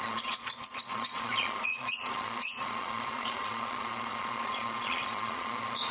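A canary chirping: a quick run of short, high chirps in the first three seconds, then one more near the end, over a steady background hum.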